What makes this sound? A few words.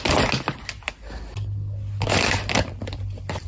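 packaging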